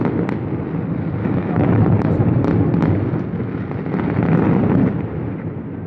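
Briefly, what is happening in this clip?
Fireworks display: a continuous rumble of shell bursts that swells and fades, with many sharp cracks and bangs scattered throughout.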